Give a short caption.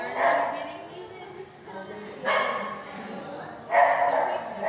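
Dogs in shelter kennels barking.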